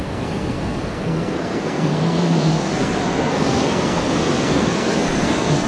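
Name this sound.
surf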